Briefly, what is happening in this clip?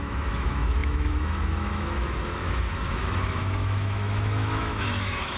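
Street Stock Camaro race car's engine at racing speed, heard from inside the car. The engine note rises and falls in pitch as it accelerates down the straights and lifts for the turns.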